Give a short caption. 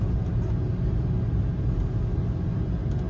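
Steady low rumble in the passenger cabin of an Airbus A330-200 on the ground at low speed, its jet engines running, with a few faint ticks of cabin rattle.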